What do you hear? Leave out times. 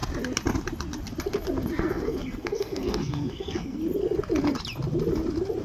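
A flock of domestic pigeons cooing continually in low, warbling calls, with bursts of wing flapping as birds leave the loft and flutter about.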